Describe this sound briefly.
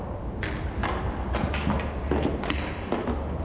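Roller hockey play: repeated sharp clacks and thuds of sticks, puck and boards, scattered irregularly, over a steady low rumble of inline skates rolling on the rink floor.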